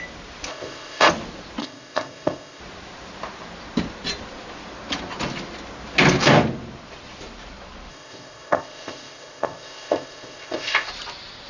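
A microwave oven's beep ends and its door opens, then a string of knocks and light clunks as a ceramic-fibre microwave kiln is lifted out and handled on the bench. The loudest knock comes about six seconds in.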